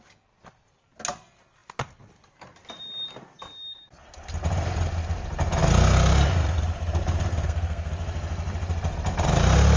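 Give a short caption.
A few knocks and clicks.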